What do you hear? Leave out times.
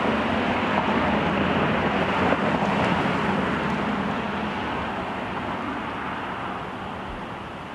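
Car traffic passing on a street.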